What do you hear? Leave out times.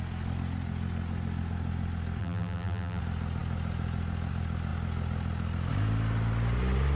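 Dodge Dakota R/T's V8 engine: a short whoosh with a falling pitch.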